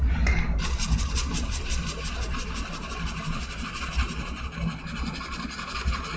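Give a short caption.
Large bristle brush scrubbing wet oil paint into a canvas in quick, scratchy strokes.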